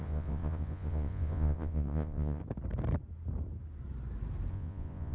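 A car driving along a road: steady engine and road rumble with wind buffeting the microphone, the gusty wind noise dropping away about three seconds in.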